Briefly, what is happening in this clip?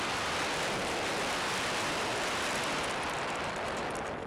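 Motor and wind noise picked up by a small camera on a model airplane in flight.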